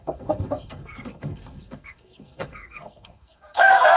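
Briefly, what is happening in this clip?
Young Thai game chickens peeping and clucking.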